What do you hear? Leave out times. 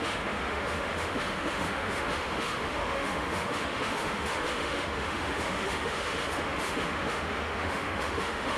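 Freight train of coal wagons rolling past close by, a steady rumble with the wheels clicking over the rail joints.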